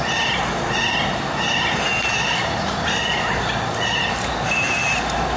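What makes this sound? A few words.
bird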